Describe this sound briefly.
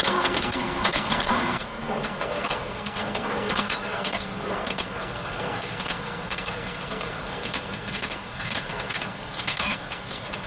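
Small steel T-nuts clicking and clinking against each other and against the aluminum profile as they are handled and slid into its slots.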